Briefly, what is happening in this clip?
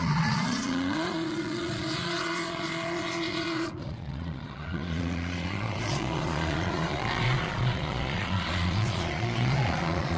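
Drift cars sliding past at high revs, a C5 Corvette's V8 among them, with tire squeal and skidding.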